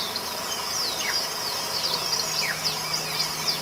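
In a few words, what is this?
birds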